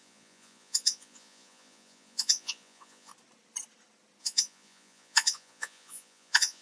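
Computer keyboard keystrokes and clicks, about a dozen scattered short taps, some single and some in quick pairs.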